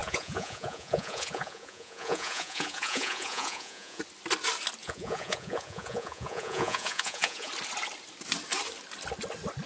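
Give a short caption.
Water splashing and sloshing as a hand scoops and stirs in a small mineral-spring basin, priming it to get the spring flowing, with water trickling.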